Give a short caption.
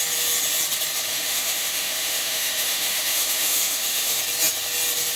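Steel tractor wheel disc being rubbed down by hand with an abrasive, in repeated scraping strokes, to prepare it for paint. A steady mechanical hum runs underneath.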